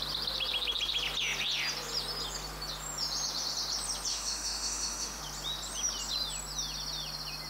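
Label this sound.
songbirds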